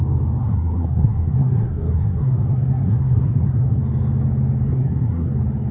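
Steady low engine rumble of vehicles in the fog, unchanging throughout, with a few faint ticks in the second and third seconds.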